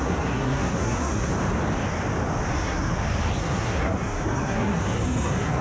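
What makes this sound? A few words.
wind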